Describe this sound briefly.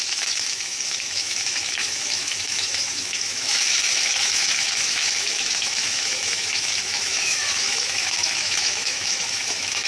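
Chopped onions sizzling in hot oil in a frying pan.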